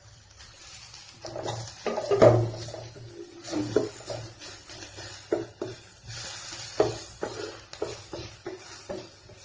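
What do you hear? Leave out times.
Chopped onions and tomatoes sizzling in oil in a stainless steel pan, stirred and scraped with a spatula in repeated short strokes.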